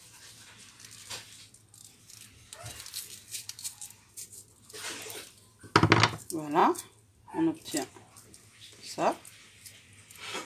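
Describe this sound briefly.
Kitchen knife cutting into a raw shallot's layers, a series of small crisp clicks and crunches at irregular intervals.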